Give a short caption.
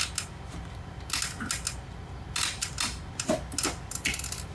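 Airtight tape around a timber joist end being rubbed down with a plastic press-fix tool and worked by hand, its tape and paper backing crinkling.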